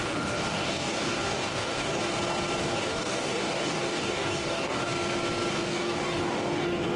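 Festool TKS 80 table saw running with no load, its motor whine steady, then falling in pitch about five and a half seconds in as it is switched off and the blade spins down. A steady rushing noise runs underneath.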